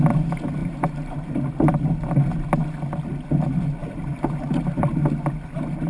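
Outrigger canoe under way with a racing crew paddling hard: a steady rush of water and wind, broken by the sharp splash and knock of paddle strokes about once or twice a second.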